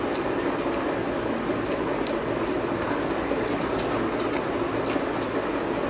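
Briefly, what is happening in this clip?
Close-miked eating: chewing with many small wet mouth clicks and the squelch of fingers mixing rice with fried greens on a steel plate, over a steady low background rush.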